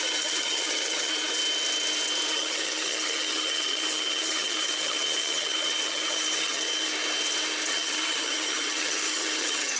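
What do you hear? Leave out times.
Black & Decker electric hand mixer with a whisk attachment whipping egg whites in a stainless steel bowl.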